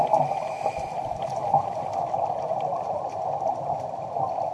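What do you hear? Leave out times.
Underwater ambience.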